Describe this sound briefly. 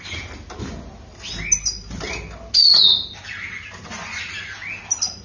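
A goldfinch and a female canary in a wire cage, fluttering and hopping about with light wingbeats and taps on the perches and wires, with soft chirps.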